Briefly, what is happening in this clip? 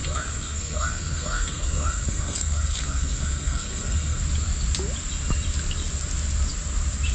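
Tropical streamside ambience.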